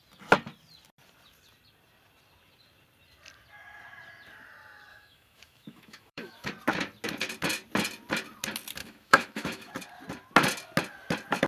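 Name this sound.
chopping, pounding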